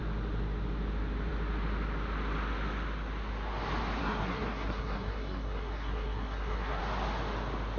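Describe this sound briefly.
Road traffic, cars passing one after another.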